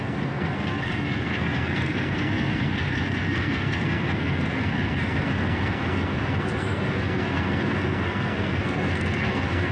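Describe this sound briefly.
GE B23-7 diesel locomotives' 12-cylinder engines drone steadily and grow louder as the train approaches, with wheels clicking over the rails.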